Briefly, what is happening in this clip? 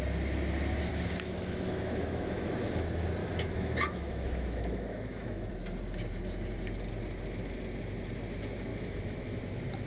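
1946 Willys CJ-2A's four-cylinder Go Devil flathead engine running as the Jeep is driven.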